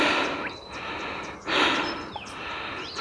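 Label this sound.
breathing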